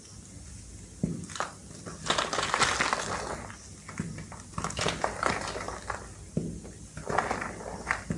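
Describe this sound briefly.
Reformed gym chalk blocks crunching and crumbling as they are squeezed and broken apart by hand.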